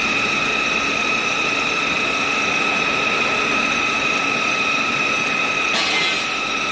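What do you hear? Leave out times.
High-speed bar-to-bar peeling machine running with a steady, high-pitched whine.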